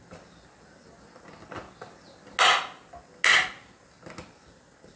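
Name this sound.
switch board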